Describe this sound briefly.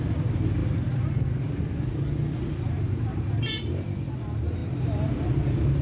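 Busy street noise of a crowded lane: vehicle engines rumbling and people's voices.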